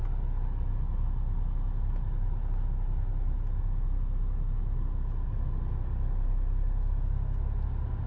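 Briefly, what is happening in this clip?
Lorry engine and road noise heard inside the cab: a steady low drone while rolling slowly in traffic.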